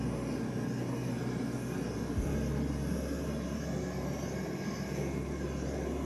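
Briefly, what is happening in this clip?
Handheld gas torch burning with a steady rushing hiss as its flame is passed over wet acrylic pour paint.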